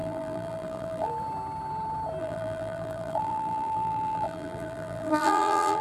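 A level-crossing warning alarm alternates steadily between two tones, switching about once a second, over the low rumble of an approaching diesel locomotive. About five and a half seconds in, the locomotive gives one short, loud horn blast.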